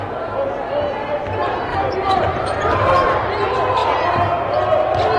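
Basketball being dribbled on a hardwood court, faint, over a low murmur of voices in the arena.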